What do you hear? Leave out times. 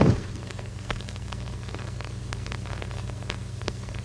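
Steady hum with scattered crackle and clicks from an old 1940s film soundtrack.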